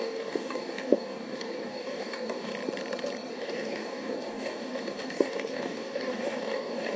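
Typing on a MacBook Pro laptop keyboard: a continuous run of quick, soft key clicks, with two sharper, louder taps, one about a second in and one midway.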